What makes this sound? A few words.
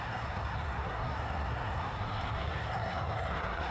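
road traffic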